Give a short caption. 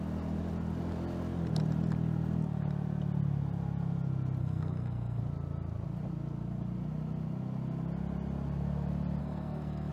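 Honda CB150R's single-cylinder engine running as the motorcycle is ridden slowly, its pitch stepping up and down with the throttle.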